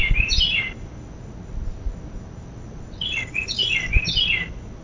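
A songbird singing two short phrases, each a quick run of clear whistled notes stepping down in pitch. The first comes at the start and the second about three seconds in.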